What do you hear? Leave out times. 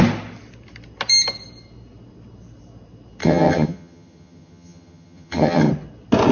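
Bread machine being set up: scattered thunks and clicks of the pan, lid and utensils, a short beep from the control panel.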